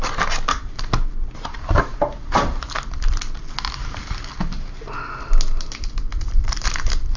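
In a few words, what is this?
card pack wrapper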